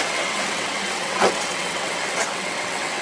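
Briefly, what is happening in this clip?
Steady rushing cabin noise inside a Boeing 777-300ER airliner, with a faint steady hum and a few light clicks.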